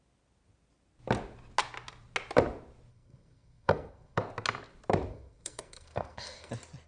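Footsteps in swim fins coming down wooden stairs: a run of about a dozen uneven thuds and slaps over some six seconds, then quiet.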